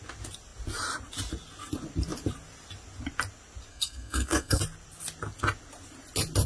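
Scissors snipping a strip of foam tape, mixed with the light handling of tape and card: a scattered run of short, sharp clicks, the loudest about four and a half and six and a half seconds in.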